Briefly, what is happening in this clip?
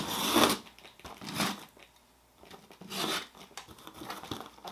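A cardboard box being handled and opened: irregular rustling, scraping and tearing of cardboard and packing tape, with packing material crinkling.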